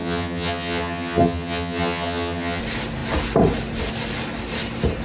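Hands mixing a wet kosher-salt paste in a stainless steel bowl: a soft gritty rubbing, with two dull knocks, the second and louder one about three seconds in.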